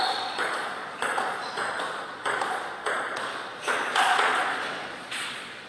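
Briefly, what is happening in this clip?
A table tennis ball being struck by rackets and bouncing on the table in several fast rallies: quick runs of sharp clicks, with short pauses between points.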